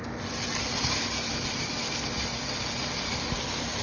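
A slice of turkey ham laid into hot oil in a nonstick frying pan starts sizzling about half a second in, then fries with a steady hiss.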